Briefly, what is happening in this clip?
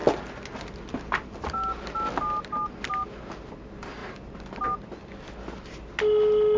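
A mobile phone being dialled: six short keypad beeps.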